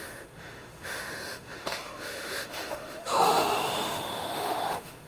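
A man breathing heavily close to the microphone, in short breaths about once a second, then a louder, longer rush of breath noise about three and a half seconds in.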